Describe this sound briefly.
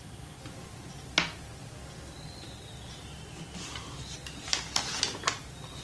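Pencil-and-paper drafting noises.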